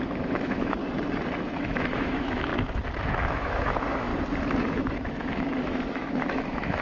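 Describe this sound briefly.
Electric mountain bike riding over a gravel trail.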